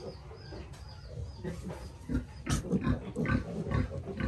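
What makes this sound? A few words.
pig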